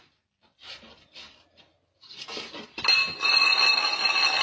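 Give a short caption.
A few short, scratchy scuffs.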